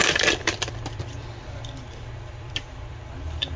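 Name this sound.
plastic bag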